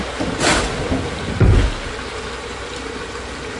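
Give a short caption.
Oxtails and vegetables sizzling steadily in a cooking pot, a constant even hiss.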